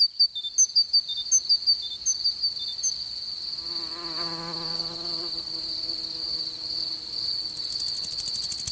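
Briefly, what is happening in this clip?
Crickets chirring steadily in a meadow, with short high bird chirps scattered over them and a few brief lower-pitched animal calls.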